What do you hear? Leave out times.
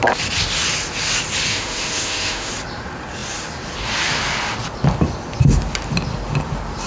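Hands rubbing and brushing over flour and puff pastry dough on a wooden board.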